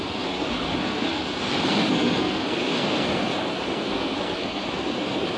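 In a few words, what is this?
ocean waves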